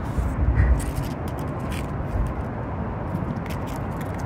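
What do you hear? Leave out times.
Dry leaf scraping and crackling on concrete as a cat bats and paws at it: scattered short faint ticks and scratches over a low steady rumble.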